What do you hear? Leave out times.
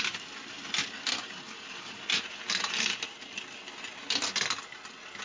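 Glass marbles rolling and clattering through a plastic marble run, with irregular sharp clicks as they drop and knock against the track pieces, over the steady whir of the toy's belt lift.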